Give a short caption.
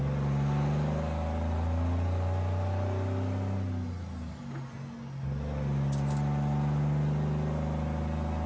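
Cummins L10 straight-six diesel in a 1987 Ford L9000, running through 6-inch straight-pipe stacks while pulling up through the gears loaded to 36,500 lb gross.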